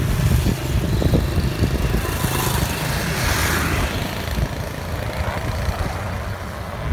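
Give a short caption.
Street traffic, mostly motorbikes passing on the road, their engine hum swelling and fading as each goes by, over a steady low rumble.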